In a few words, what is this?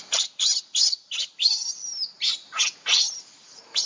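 monkey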